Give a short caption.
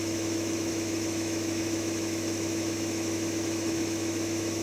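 Steady electric hum from a remote-control truck, heard from a camera mounted inside its body: one constant tone that does not change in pitch.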